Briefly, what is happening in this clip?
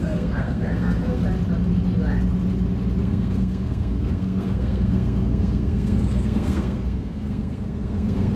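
Cabin noise of a moving Transjakarta city bus: a steady engine hum with road noise underneath.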